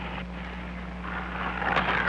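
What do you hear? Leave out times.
Steady low hum and hiss of an old film soundtrack.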